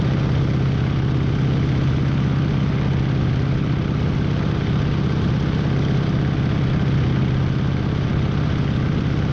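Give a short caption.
Stearman biplane's radial engine and propeller running steadily in flight, a constant low drone, with air rushing past the wing-mounted microphone.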